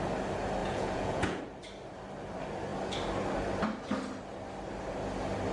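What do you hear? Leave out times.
A metal ladle clinking and scraping in a steel wok, with scattered sharp knocks, as stir-fried vegetables are spooned out onto a plate.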